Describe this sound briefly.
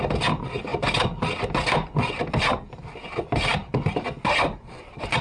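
Stanley No 5 jack plane cutting walnut by hand.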